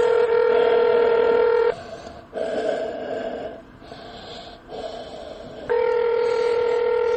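Telephone ringback tone on a phone line while a transferred call rings through: two steady two-second rings about four seconds apart.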